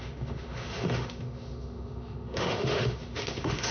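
Cardboard shipping box being handled and its flaps opened: a knock about a second in, a stretch of scraping and rustling past the middle, and a few light clicks near the end, over a faint steady electrical hum.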